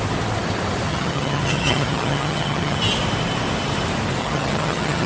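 Steady city road traffic: the running of cars, buses and trucks, with a couple of brief high squeaks near the middle.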